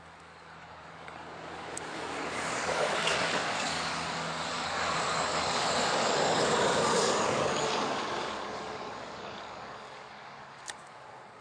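A heavy truck driving over a road bridge, its noise swelling, holding for several seconds and fading away. A single sharp click comes near the end.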